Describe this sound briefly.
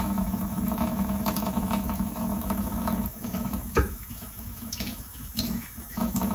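Kitchen shears snipping raw pork chitterlings, with wet squishing as the slippery intestines are handled; a few faint scattered snips and clicks over a steady low hum.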